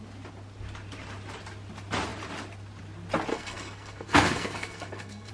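Household handling noises: three short rustling, knocking sounds about two, three and four seconds in, the last the loudest, over a steady low hum.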